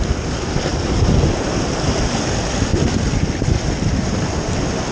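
Sea surf washing against the rocks of a breakwater, with wind rumbling on the microphone in a few brief gusts.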